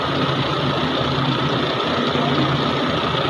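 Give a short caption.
Cord-braiding machine running steadily, its gears and bobbin carriers making a dense mechanical rattle over a low hum and a steady higher tone.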